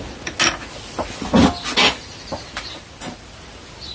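A few light clicks and knocks as a pencil is set down on a wooden workbench and small items are handled, about four sharp taps in the first three seconds.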